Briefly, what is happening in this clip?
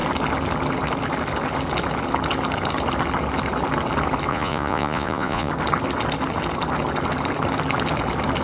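Pot of green beans and potatoes at a boil: a steady bubbling, with a few short sharp clicks scattered through.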